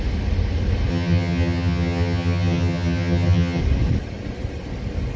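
Air rushing out of a 2011 Toyota Tacoma's dashboard vent with the cabin blower fan running: a low, rumbling rush that gets a little quieter about three and a half seconds in.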